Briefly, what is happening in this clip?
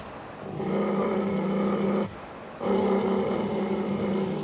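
A rough collie growling in warning: four long, steady growls with short breaks between them.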